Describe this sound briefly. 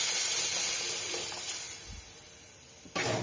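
Chopped onions, tomatoes and greens frying in oil in a steel kadai. A slotted spoon clicks against the pan as it stirs.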